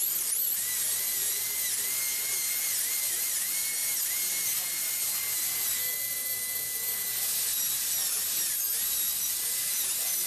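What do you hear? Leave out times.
Dental drill handpiece whining at a high pitch as its bur grinds and trims a tooth-coloured temporary bridge held in the fingers.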